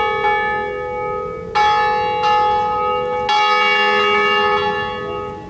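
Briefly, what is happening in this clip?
Smallest bell of a five-bell peal, a bronze bell cast by Roberto Mazzola, swung full circle on its wheel (Italian 'distesa' ringing).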